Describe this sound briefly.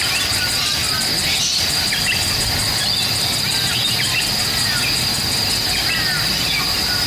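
Outdoor bush ambience. Insects keep up a steady high-pitched trill, many short bird chirps and whistles come and go over it, and a low rumble runs underneath.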